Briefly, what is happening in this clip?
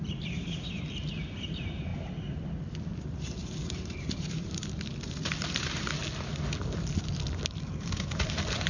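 Dry, molded cakes of red dirt crumbling and crackling in the hands.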